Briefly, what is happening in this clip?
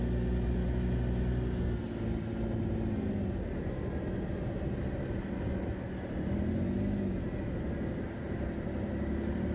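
Polaris side-by-side's engine running under way, its pitch rising and falling with the throttle several times.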